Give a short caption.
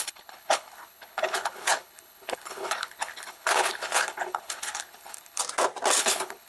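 Small metal bolts clinking and clear plastic parts boxes clicking as they are handled and set down on a workbench.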